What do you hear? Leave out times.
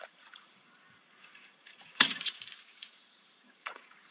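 A few scattered knocks and clicks from people moving about on a small boat.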